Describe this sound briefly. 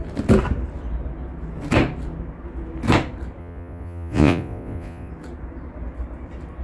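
A plastic crinkle cutter pushed down through layered boiled cabbage leaves, its blade striking the bottom of a glass baking dish.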